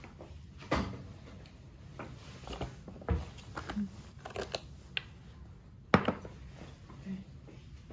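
Scattered sharp clicks and knocks of a drinking glass, a drink sachet and foil packaging being handled on a kitchen countertop, the loudest knock a little past two-thirds of the way through.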